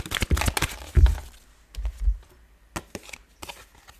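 A deck of tarot or oracle cards being shuffled by hand, a quick run of light flicking clicks for about a second and a half. Then come a couple of dull thumps and a few scattered clicks as the cards are handled.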